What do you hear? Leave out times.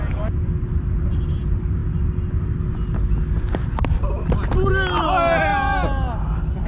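Cricket-field ambience picked up by a helmet-mounted action camera: a steady low rumble on the microphone, players calling out in the distance, and a few sharp knocks.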